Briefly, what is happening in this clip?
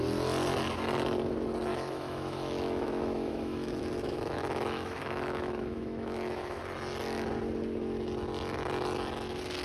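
Pickup truck engine held at high revs through a burnout, its rear tyres spinning.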